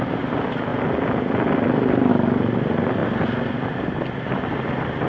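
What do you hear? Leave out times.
Wind buffeting the microphone of a moving motorcycle, with the bike's engine running underneath.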